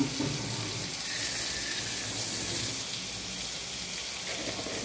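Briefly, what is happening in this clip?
Pointed gourd (potol) and boiled potato pieces frying in oil in a kadai, a steady sizzling hiss.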